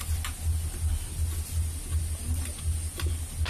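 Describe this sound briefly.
Scattered light clicks and taps of a screwdriver and fingers working the wire terminal connector on top of a ceiling fan motor, as the coil wires are being disconnected.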